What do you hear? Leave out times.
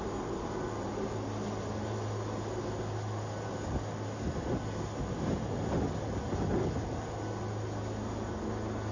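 Camuffo 44 motor yacht's engines running steadily at a cruising speed of about 20 knots: a steady low hum under the rush of wind and churning wake.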